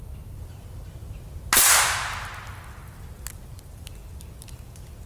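A single .22 LR rifle shot from a Savage Mark II TR: one sharp crack about one and a half seconds in, fading out over most of a second.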